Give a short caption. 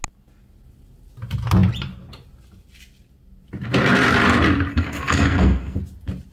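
Household handling sounds while laundry is worked at a front-loading washing machine.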